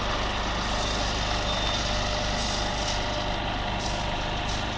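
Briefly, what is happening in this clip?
Heavy-haul truck's diesel engine running steadily at low revs while it pulls a multi-axle low-loader slowly along.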